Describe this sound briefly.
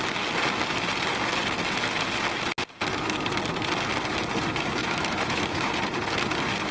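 Heavy storm rain pelting a moving car's windshield and roof, heard from inside the car as a steady dense noise.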